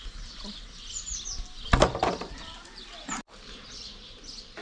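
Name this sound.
bird and basins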